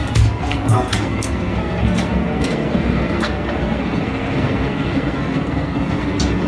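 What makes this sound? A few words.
ambient hum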